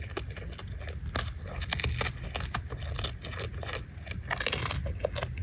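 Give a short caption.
A deer chewing a crunchy breadstick close up: irregular crisp crunches and bites, some louder than others, with wet mouth sounds.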